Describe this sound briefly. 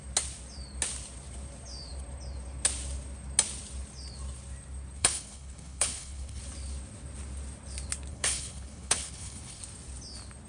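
Wood being chopped with a blade.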